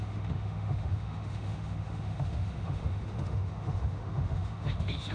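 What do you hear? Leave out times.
Steady low engine and tyre drone inside a car's cabin while driving on a wet highway.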